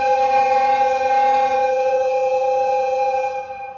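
Locomotive whistle sounding one long, steady blast with a strong hiss of escaping air. It cuts off near the end.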